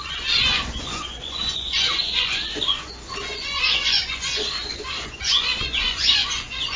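Many caged finches chirping and calling over one another, with a longer trilling call about one and a half to two and a half seconds in and wing flutters as birds hop and fly about the cages.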